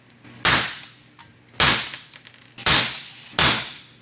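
Four suppressed 5.56 rifle shots from a Daniel Defense MK18 with a 10.5-inch barrel, fitted with an AB Raptor 2 suppressor, fired about a second apart. Each shot rings off for about half a second, with small faint clicks between the shots.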